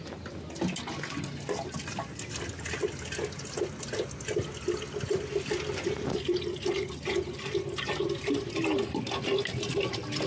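Water or another liquid pouring and splashing into a metal vessel, with sharp clinks of metal pots and dishes being handled.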